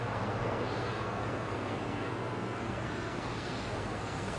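Diesel train moving away down the track. Its engine makes a steady low drone over an even wash of running noise.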